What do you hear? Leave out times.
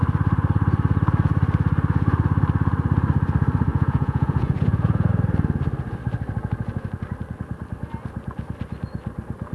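Motorcycle engine running with a steady pulsing beat.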